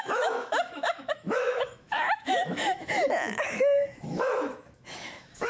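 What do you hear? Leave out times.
A dog barking repeatedly.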